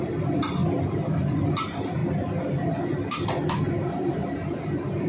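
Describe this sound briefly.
Metal spatula scraping and clinking against a stainless steel wok as cabbage and black fungus are stir-fried. There are about seven sharp strokes.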